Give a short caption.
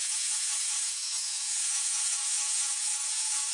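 Angle grinder grinding the edge of a steel lawn mower blade held in a sharpening jig.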